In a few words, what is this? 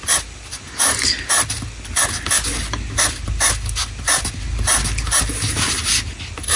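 pencil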